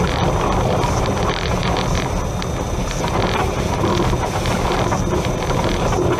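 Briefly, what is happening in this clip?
A vehicle travelling over an unpaved dirt road: a steady rumble of tyres on the rough surface, with frequent small rattles and clicks.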